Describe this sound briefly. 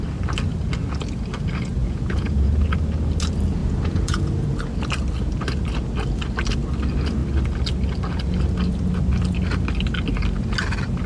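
A person chewing a sandwich close to the microphone: faint, scattered wet mouth clicks and smacks.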